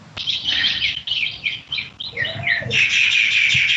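Birds chirping: a rapid series of short, high notes that starts abruptly about a third of a second in and becomes denser and louder in the last second.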